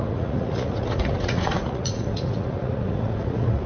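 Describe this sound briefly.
Crockery and cutlery clinking as a barista works behind a café counter.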